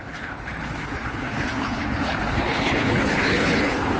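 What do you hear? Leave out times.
Road traffic: a car passing on the street.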